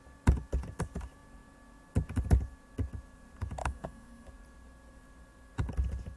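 Typing on a Lenovo Yoga 510 laptop keyboard, keystrokes clicking in about four short bursts with pauses between. Under them runs the laptop's cooling fan as a faint steady hum.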